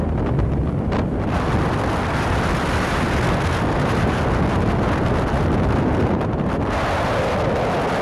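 Wind rushing loudly and steadily over the microphone of a moving vehicle on a road, with a low rumble of the ride underneath.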